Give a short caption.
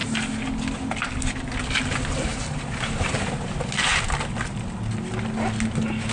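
Scattered scrapes, knocks and rustling of wooden boards and debris being pulled by hand out of a concrete tomb niche.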